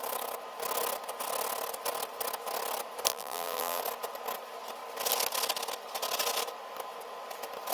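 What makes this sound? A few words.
sandpaper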